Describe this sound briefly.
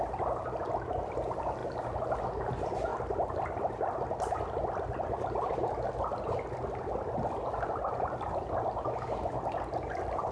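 Dry ice bubbling steadily in a bowl of hot water as it turns to fog, with a few faint clicks.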